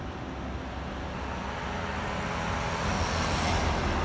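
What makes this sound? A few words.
truck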